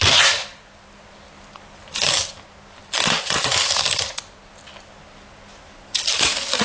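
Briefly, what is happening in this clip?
Roll of paper masking tape being pulled and torn.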